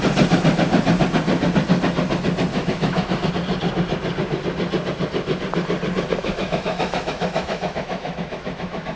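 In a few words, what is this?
steam locomotive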